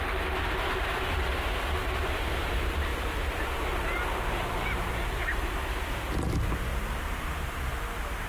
Train Passing By Medium Fast Speed L to R Night Amb
Multiple takes of a train passing by.
Locomotive, Railway, Field-Recording